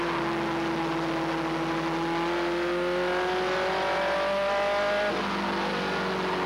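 Race truck's engine heard from inside the cab, running hard under racing load; its pitch climbs for a few seconds, then drops abruptly a little past five seconds in as the throttle comes off.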